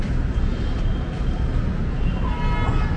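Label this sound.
traffic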